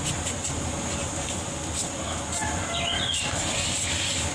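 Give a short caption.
A small knife scraping and slicing a ripe papaya held in the hand.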